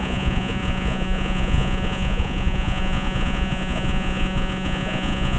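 A motor running steadily: an even, unchanging hum with a low drone that neither rises nor falls.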